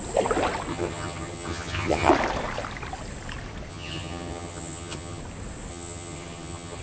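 Water splashing twice, the louder splash about two and a half seconds in, over a steady high-pitched drone of insects.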